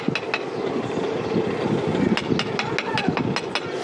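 Wooden hand rammer knocking as it packs molding sand into a metal casting flask: a few sharp knocks just after the start, then a quick run of about eight, about five a second, past the middle. A steady low background noise lies under them.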